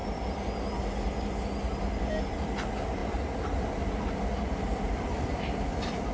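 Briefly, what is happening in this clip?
CN diesel locomotives moving past.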